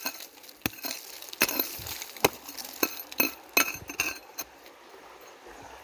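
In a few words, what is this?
hoe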